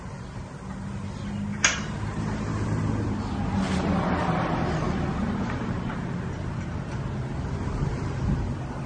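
Low, steady engine rumble like a motor vehicle running, growing louder about one and a half seconds in and then holding. A few sharp metal clicks from wrench work on the steel yoke frame sit on top of it.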